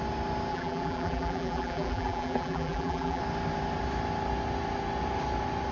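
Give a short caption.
Stationary New York City subway train at the platform, its onboard equipment running with a steady hum: two steady tones over a low rumble.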